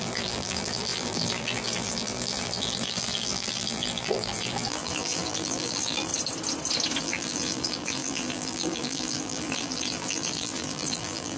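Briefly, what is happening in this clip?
Hot oil sizzling and crackling in a frying pan as sundae (Korean blood sausage) and battered pieces shallow-fry.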